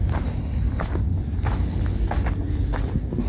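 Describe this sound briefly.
Footsteps crunching on a gravel driveway, irregular short crunches, over a steady low rumble.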